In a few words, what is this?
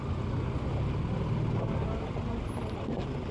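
truck engine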